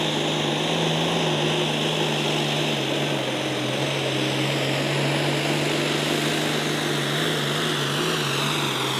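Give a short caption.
Diesel pulling tractor engine held at high revs.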